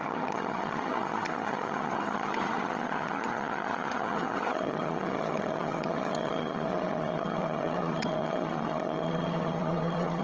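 Steady road traffic noise from vehicles on a highway, with a steady hum that grows stronger about halfway through and a few sharp clicks.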